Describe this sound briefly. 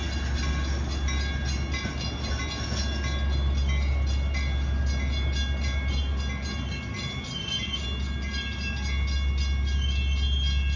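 Metra bilevel commuter cars rolling past at speed, a steady rumble of wheels on rail.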